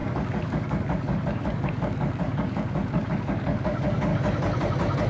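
A small boat's engine running steadily under way, with an even, rapid pulse.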